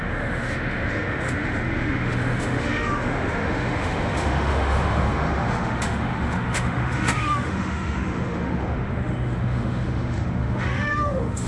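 Domestic cat meowing about four times, each call a short falling cry, over a steady low background hum.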